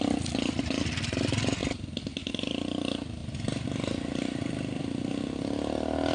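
Small motorcycle engines revving unevenly as the bikes labour through deep mud. The running is rough and rattly at first, then steadier, and the engine pitch climbs near the end.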